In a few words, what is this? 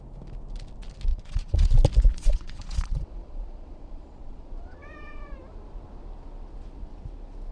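cat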